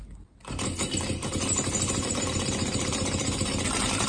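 Small hot-air Stirling engine model running, its propeller spinning: a faint, rapid mechanical clatter that starts about half a second in and grows slightly louder near the end.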